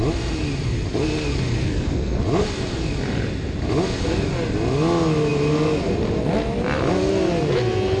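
Several sport-bike engines revving and changing gear in a group ride, their pitches rising and falling and overlapping, over the rider's own engine and a steady low wind rumble on the helmet camera.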